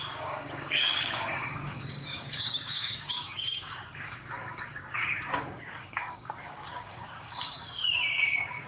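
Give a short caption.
Repeated high-pitched squawking animal calls.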